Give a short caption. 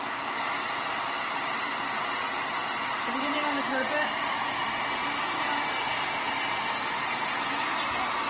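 Handheld Revlon hair dryer running steadily on hot air to melt wax crayons.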